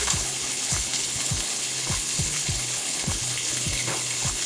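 A salt grinder being twisted, clicking steadily about three times a second, over butter sizzling in a pan of frying asparagus.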